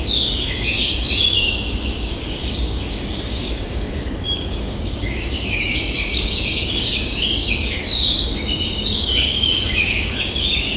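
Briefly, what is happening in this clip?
Birds chirping and singing, many calls overlapping, in three long bouts with short lulls between them, over a steady low background rumble.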